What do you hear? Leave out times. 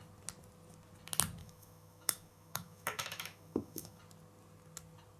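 K'nex plastic rods and connector pieces clicking and snapping together as they are handled and pushed into place.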